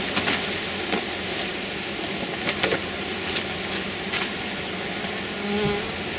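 Honeybees buzzing around an opened hive, one passing close about five and a half seconds in. Over it, several short crinkles of a plastic sheet being peeled off the top of the frames.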